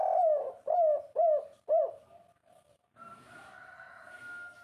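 Spotted dove cooing: a longer first coo followed by three short coos in quick succession, each dipping in pitch, all within the first two seconds. A fainter, held call follows from about three seconds in.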